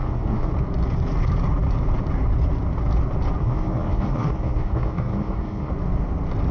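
Car driving along a road, with steady engine and tyre rumble heard from inside the cabin.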